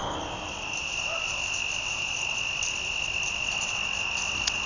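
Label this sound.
insects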